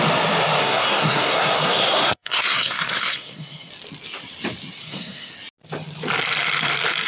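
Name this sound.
frying boondi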